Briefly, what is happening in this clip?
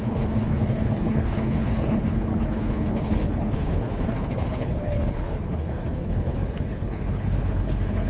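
Interior of a Scania CN230UB single-deck bus on the move: steady engine and road rumble, with whining tones from the drivetrain that rise and fall as the bus speeds up and slows down, and light rattles from the saloon.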